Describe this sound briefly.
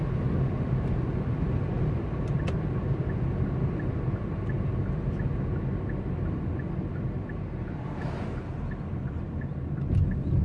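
Car driving, heard from inside the cabin: a steady low rumble of engine and tyre road noise.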